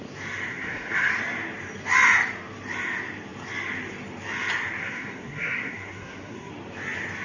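A crow cawing repeatedly, a string of short calls about one a second, the loudest a little over one and a half seconds in.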